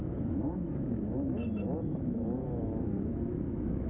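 Several motorcycle engines running together at low speed, with a deep steady rumble and rising-and-falling pitch as throttles are blipped. A brief crackle stands out about one and a half seconds in.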